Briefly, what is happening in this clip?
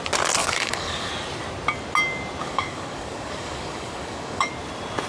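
A small steel pot clinking against the metal nails it rests on as it is set over the burner: several sharp metallic clinks with a short ring.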